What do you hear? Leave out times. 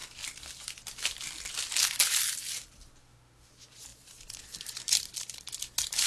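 Trading-card pack wrappers being torn open and crinkled.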